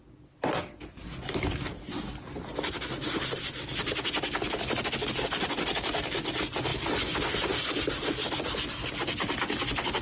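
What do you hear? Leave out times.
A cloth rubbing saddle soap into crust calf leather boot uppers, with steady, uneven scrubbing strokes.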